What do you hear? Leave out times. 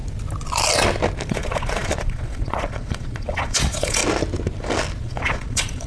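Close-miked crunching and chewing of pani puri: crisp hollow puri shells filled with spicy water, bitten and chewed in a steady run of crackles.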